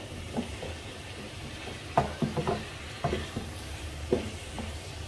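Cauliflower sizzling in masala in a frying pan while a spatula stirs it: a steady sizzle with scattered scrapes and knocks of the spatula against the pan, a quick cluster of them about two seconds in.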